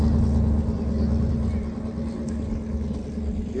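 A motor vehicle engine running at a steady, even low pitch, easing off somewhat about halfway through.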